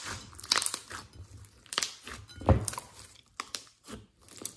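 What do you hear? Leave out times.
Hands squeezing and stretching glossy slime, giving an irregular run of sticky crackles and wet pops.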